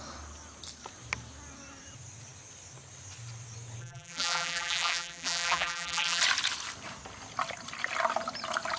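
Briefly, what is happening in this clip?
Red amaranth stems snapping and leaves rustling as they are stripped and cut by hand over a steel bowl.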